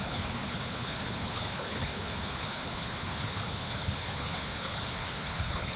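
Wind rumbling on the microphone over a steady hiss.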